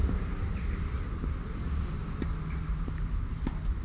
tennisbaan, verkeer
tennis court